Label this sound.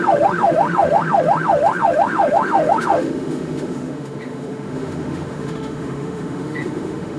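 siren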